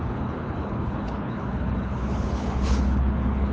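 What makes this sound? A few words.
engine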